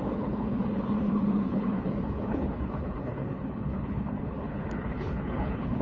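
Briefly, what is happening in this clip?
Kintetsu electric train running on the rails.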